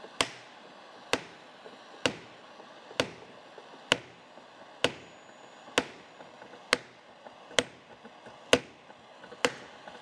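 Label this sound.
hammer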